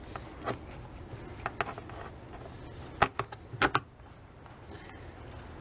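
Hands handling a Poulan chainsaw's chain, bar and plastic side cover: scattered light clicks and clacks of chain links and hard plastic, with the loudest few knocks a little past halfway.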